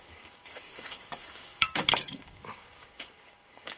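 A few short metallic clinks and knocks, the loudest pair about two seconds in, from handling a just-removed microwave oven transformer.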